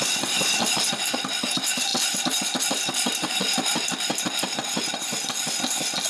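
Green coffee beans rattling and tumbling inside a Daiso hand pot with a glass lid as it is shaken continuously over a gas burner: a dense, irregular clatter of many small clicks. These are the first moments of a hand-pot coffee roast, with the beans still raw.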